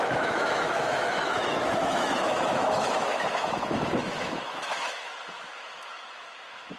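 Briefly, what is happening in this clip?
MBTA F40PH-2C diesel locomotive and its commuter coaches passing at speed.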